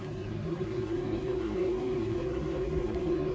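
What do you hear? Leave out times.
Steady low rumble of a ferry's engines and machinery heard aboard, with several steady humming tones over it.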